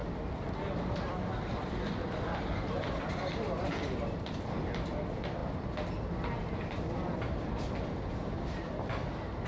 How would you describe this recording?
at the ticket office of the metro station nearbye an escelator - distant traffic noise, international city scapes and social ambiences